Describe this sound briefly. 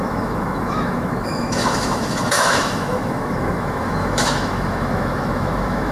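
Goods-yard noise from the loading of a refrigerated home-delivery van.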